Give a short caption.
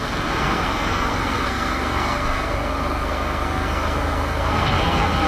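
Honda NC750 motorcycle's parallel-twin engine running with road and traffic noise during a city ride.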